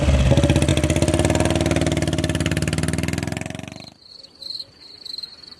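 Royal Enfield Bullet's single-cylinder engine running as the motorcycle pulls away, its firing pulses fading over about four seconds. The engine sound cuts off abruptly near the end, leaving only a faint high pulsing tone.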